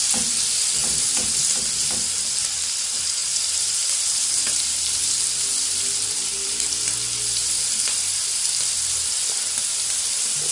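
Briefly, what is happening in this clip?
Thin chicken breast slices sizzling steadily in butter and olive oil in a frying pan, with a few soft knocks as more slices are laid into the pan.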